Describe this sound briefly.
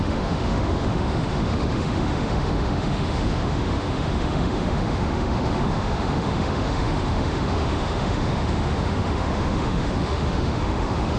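Rally car at speed on a loose gravel stage, heard from its onboard camera: a steady, loud wash of engine, tyres on gravel and wind noise on the microphone.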